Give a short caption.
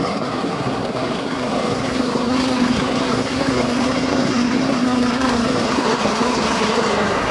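Street traffic noise.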